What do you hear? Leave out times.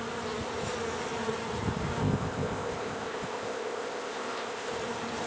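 Honey bees of an opened hive buzzing: a steady, even hum.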